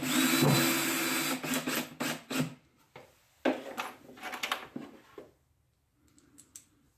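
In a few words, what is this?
cordless drill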